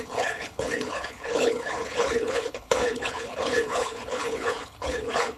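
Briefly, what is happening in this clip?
A spoon stirring pasta, minced chicken and sauce in a large aluminium pot, with repeated scraping and knocking against the pot. A steady hum runs underneath.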